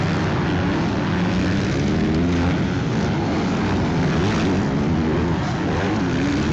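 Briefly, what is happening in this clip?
Several motocross bikes at full throttle on the track, engines revving loudly, their pitch rising and falling as the riders jump and land and the pack passes close by.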